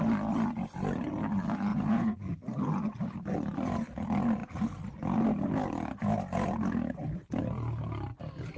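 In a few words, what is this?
big cats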